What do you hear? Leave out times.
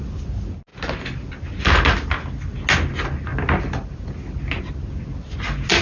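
Hard plastic clacks and knocks of white perforated stackable storage baskets being handled and set one on top of another. There are about a dozen separate sharp knocks.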